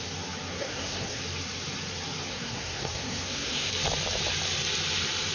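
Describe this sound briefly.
Bone-in chicken thighs and vegetables sizzling in a pan on the stove.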